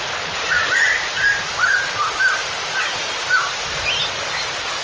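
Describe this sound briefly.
Songbirds chirping and whistling in many short, quick calls over a steady rush of water.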